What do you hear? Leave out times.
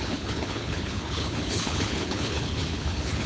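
Freight train of tank cars and hoppers rolling past at steady speed: a continuous rumble of steel wheels on rail with repeated clicking as wheels pass over rail joints.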